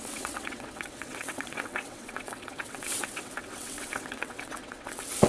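A pot of pinto beans bubbling on the stove: a steady run of small pops and bubbling. One sharp knock sounds about five seconds in.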